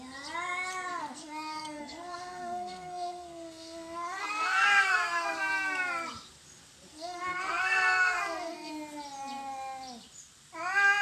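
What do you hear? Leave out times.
Cats yowling in a territorial standoff before a fight: long, wavering yowls that rise and fall in pitch and swell and fade, following one another with only brief gaps.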